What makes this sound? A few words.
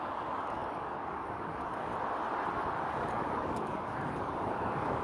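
bicycle ride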